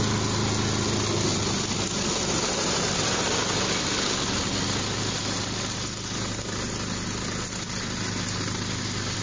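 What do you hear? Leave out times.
Ferrari 95RS compact tractor's Lombardini 40 hp diesel engine running steadily under load, driving a PTO-driven Alfagri brush cutter that is chopping through reeds.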